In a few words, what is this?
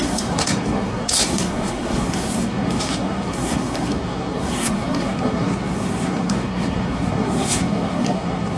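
card pack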